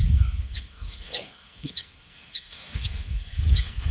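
Small birds chirping: short, high chirps repeating every half second or so, over a low rumble that fades out about a second in and returns about three seconds in.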